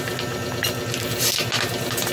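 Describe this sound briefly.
Cooking oil popping and crackling in a nonstick frying pan.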